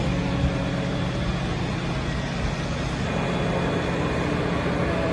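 Fire engines' diesel engines idling, a steady low hum over the street noise.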